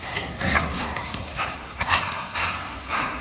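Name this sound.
dog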